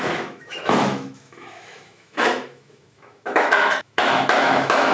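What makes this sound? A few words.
engine parts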